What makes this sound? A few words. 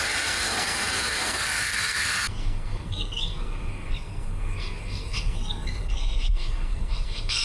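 hose spray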